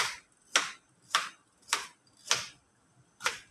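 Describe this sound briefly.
Kitchen knife chopping a carrot on a plate.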